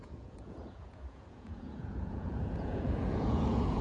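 A car driving by on the street, its noise growing steadily louder from about halfway through.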